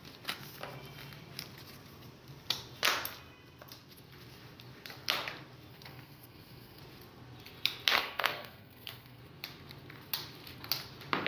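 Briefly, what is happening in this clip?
Scattered knocks and rustles of hands handling a sandal and banknotes on a wooden desk, over a steady low hum.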